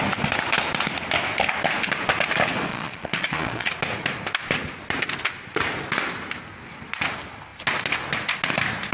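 Rapid, irregular gunfire: a dense string of sharp cracks and pops, several a second, that thins out briefly about six seconds in.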